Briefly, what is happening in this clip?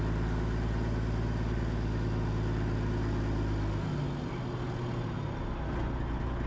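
Tractor-trailer's diesel engine running steadily, its engine note stepping up and down a few times.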